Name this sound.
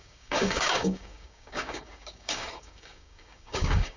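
footsteps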